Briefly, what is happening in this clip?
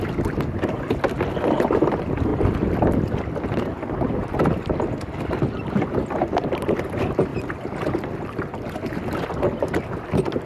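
Water sloshing and splashing around a hand and landing net held at the surface, with wind on the microphone.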